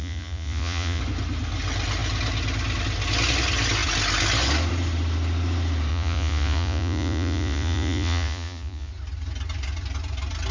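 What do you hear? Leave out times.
Jeep CJ-7 engine running through a true dual exhaust off long-tube headers, before its new mufflers are fitted. It idles and is revved up and down a few times.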